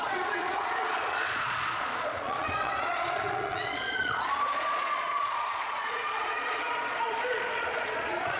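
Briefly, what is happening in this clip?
Basketball dribbled and bouncing on a hardwood gym floor, over constant shouting and chatter from players and spectators, echoing in a large gym.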